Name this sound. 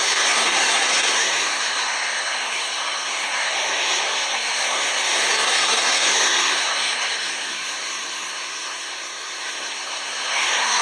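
waves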